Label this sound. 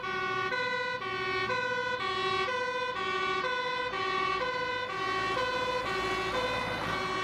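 fire engine siren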